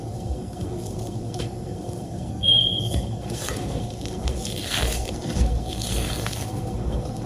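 Fingers peeling the membrane off a rack of raw beef ribs on a tray: faint rustling, tearing and handling sounds. A short high-pitched tone sounds briefly about three seconds in.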